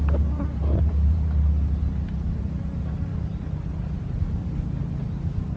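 A low, steady engine-like hum that fades after a couple of seconds and swells again near the end, with a few faint ticks.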